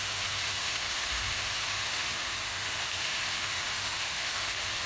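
Chicken-and-vegetable stir-fry in sauce sizzling steadily in a non-stick pan on the stove.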